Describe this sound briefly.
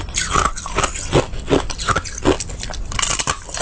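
Thin shards of ice bitten and chewed: a dense, continuous run of crisp crunches and cracks.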